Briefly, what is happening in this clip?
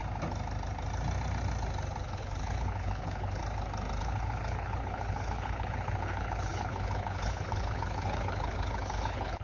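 Diesel engine of earthmoving machinery running steadily with a deep drone.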